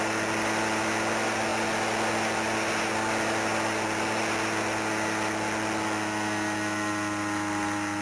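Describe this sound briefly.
Electric RC model plane's motor and propeller running at a steady drone, with wind rushing over the microphone.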